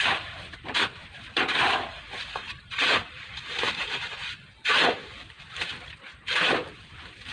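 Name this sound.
shovel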